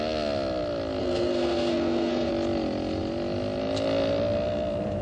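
Motorcycle engine running as the bike rides off. Its pitch dips and climbs back just after the start, then holds steady, with a second brief dip about three seconds in.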